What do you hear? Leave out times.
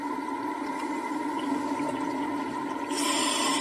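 Underwater sound of a scuba diver breathing.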